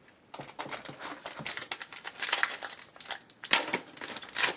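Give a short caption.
Shiny foil wrapper of a basketball trading-card pack crinkling and tearing as it is handled and opened by hand.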